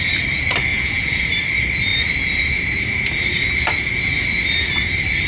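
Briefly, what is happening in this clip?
Steady chorus of night insects, a continuous high trill, with a few sharp clicks of spoons against plates.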